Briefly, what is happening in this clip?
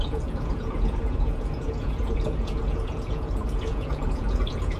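Aquarium water trickling and dripping steadily, with many small splashes and a steady hum underneath.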